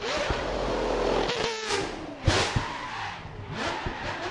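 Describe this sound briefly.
Naturally aspirated, peripheral-ported 26B four-rotor engine of a Mazda RX-7 FD3S drift car screaming at high revs, its pitch rising and falling again and again as the throttle is worked through the drifts. The rear tyres squeal as they spin.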